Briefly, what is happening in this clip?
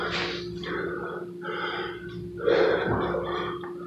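Hard, rapid breathing of a man doing burpees.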